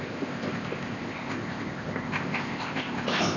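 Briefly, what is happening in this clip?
Norfolk Southern mixed freight train passing close by, its GE Dash 9-40CW locomotive giving way to tank cars: a steady rumble of wheels on the rails.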